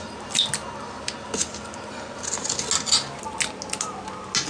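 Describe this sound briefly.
A metal ladle serves eggplant and broth into a ceramic bowl: faint scattered clinks and wet squishing over a quiet steady room hum.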